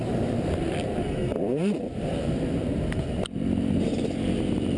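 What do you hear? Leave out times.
Yamaha YZ 125 two-stroke motocross engine ridden hard, its pitch rising and falling again and again as the rider revs it out and shifts through the gears.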